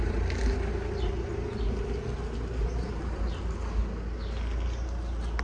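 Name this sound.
buzz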